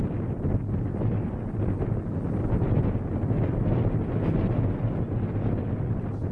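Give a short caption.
Wind buffeting the camera microphone, a steady rushing noise that swells and dips.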